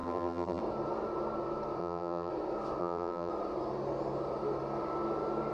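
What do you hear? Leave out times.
LiAZ 5292.67 city bus heard from inside the passenger cabin while driving: a steady drivetrain whine of several tones over a low engine drone.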